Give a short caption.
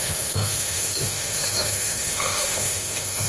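Onions, green chillies and ginger-garlic paste sizzling in oil in a pressure cooker while a perforated metal spatula stirs and scrapes the pan, with a few sharp clinks of metal on metal.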